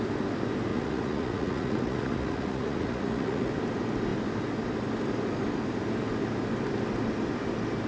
Walking Festival of Sound
13 October 2019
Air vent outside Cluny Bar